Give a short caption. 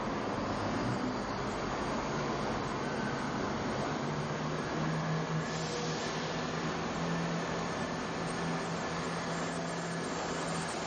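Diesel engines of Class 43 HST power cars running as the test train rolls slowly through the station, with a steady whine over the train noise.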